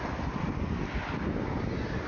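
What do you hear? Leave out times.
Road traffic running past on a busy city road, a steady rumble and hiss with wind buffeting the phone's microphone.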